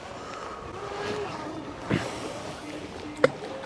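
Low wind and sea noise on an open boat, broken by two sharp clicks, a softer one about two seconds in and a louder one about three and a half seconds in.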